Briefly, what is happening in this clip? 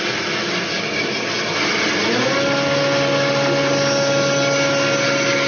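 Bandsaw cutting through a thick pine block, the blade rasping steadily through the wood.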